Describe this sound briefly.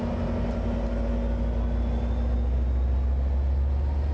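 Amtrak California diesel-electric passenger train moving past at close range.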